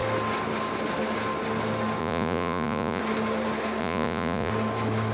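Steady hum of a bulk carrier's onboard machinery heard close alongside the hull: a constant low drone with a few steady higher tones over an even hiss.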